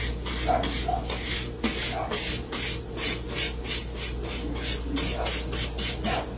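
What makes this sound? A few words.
paintbrush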